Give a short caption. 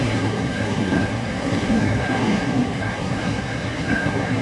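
Train of freight cars rolling past at steady speed: continuous rumble of wheels on the rails with a thin, steady high-pitched ring over it.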